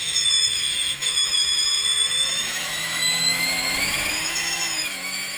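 Racing car engines at high revs, a whining engine note that climbs and then falls back around the fourth and fifth seconds.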